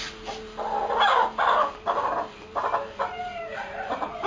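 Chickens calling: a few rough squawks between one and two seconds in, then a run of short pitched clucking calls near the end.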